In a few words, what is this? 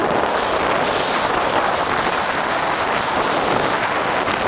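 wind noise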